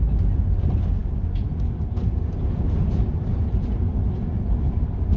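Inside a Scania articulated low-floor city bus under way: a steady low rumble of engine, drivetrain and road noise, with a few light rattles and ticks from the interior fittings.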